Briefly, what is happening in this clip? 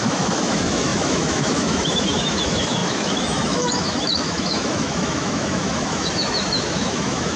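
Steady outdoor background noise, with short high chirps and twitters from small birds scattered throughout.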